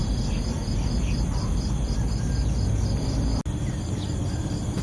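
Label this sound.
insects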